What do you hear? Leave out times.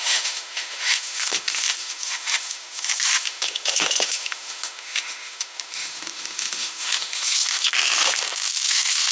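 Thin plastic wrapper crinkling and tearing as it is pulled off a plastic toy surprise capsule, with small scattered clicks and taps of plastic being handled.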